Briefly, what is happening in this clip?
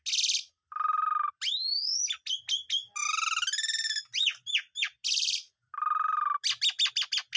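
Asian pied starling (jalak suren) singing vigorously and unloading its repertoire of mimicked calls. Fast chattering runs of repeated notes alternate with arching whistles and harsher notes, in quick phrases broken by brief pauses.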